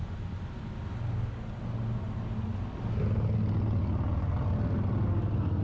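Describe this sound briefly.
Car engine and road noise as the car sits and moves in a drive-thru line.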